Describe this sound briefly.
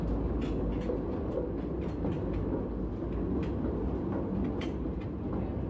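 Amusement-park passenger train running, heard from its open cars: a steady rumble with the wheels clicking over the rail joints.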